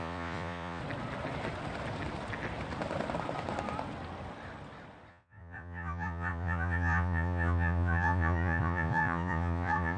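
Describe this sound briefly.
A flock of geese honking, many short calls overlapping in a continuous clamour.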